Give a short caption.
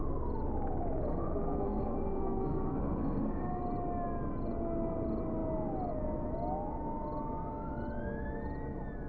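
Several emergency-vehicle sirens wailing at once, their pitches rising and falling slowly and crossing over each other.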